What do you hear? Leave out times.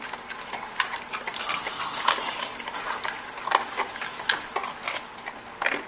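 Two dogs eating from bowls: a continuous run of irregular crunching chews and sharp clicks.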